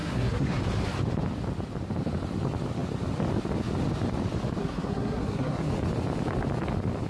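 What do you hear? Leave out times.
Wind buffeting the microphone in heavy, uneven gusts on a ferry's open deck, over the rushing of the ship's foaming propeller wake.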